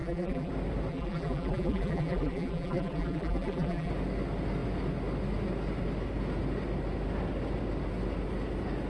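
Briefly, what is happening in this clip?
Tea-processing machinery on a CTC black-tea line running steadily: a conveyor carrying cut leaf and a rotating fermenting drum, giving a dense, continuous mechanical clatter over a steady hum.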